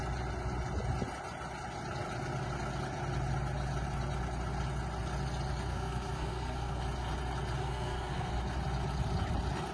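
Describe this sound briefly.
Diesel engine of a 2005 Manitou MT 1740 SLT telehandler running steadily while its hydraulics lower the telescopic boom, the engine note changing in strength several times.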